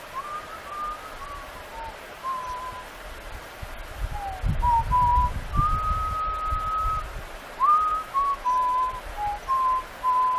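A person whistling a slow, wandering tune: single clear notes, some held for a second or more, others sliding up or down between them. A low rumble comes in about halfway through.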